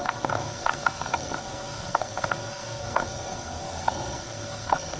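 Scattered soft clicks and taps close to the microphone, irregular and about a dozen in all, the loudest about two and a half seconds in, over a faint steady hum.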